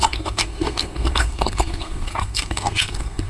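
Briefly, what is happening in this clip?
Close-miked chewing and lip smacking of a person eating a meal by hand, with many irregular sharp wet clicks.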